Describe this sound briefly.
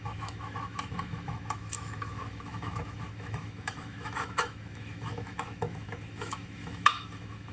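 Kitchen knife point stabbing and prying around the lid of a metal food can to cut it open: irregular metallic clicks and short scrapes.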